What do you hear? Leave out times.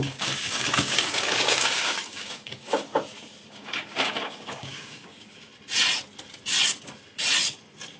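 A kitchen knife blade rubbed against a sharpening stone. It begins as a dense rasping run.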